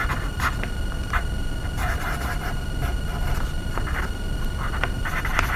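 Pencil scratching on paper in several short bouts of quick strokes as a diagram is sketched, the busiest bout near the end. Underneath is a steady low hum and a faint steady high tone.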